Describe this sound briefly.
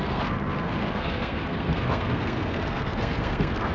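Strong wind rushing over the microphone while cycling, a steady dense noise, with a faint thin whine underneath that shifts pitch a few times.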